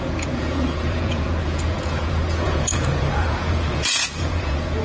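A small screwdriver prying the snap-on caseback off a wristwatch: a few short metallic clicks as the back pops free and is handled, the loudest a quick double clink near the end.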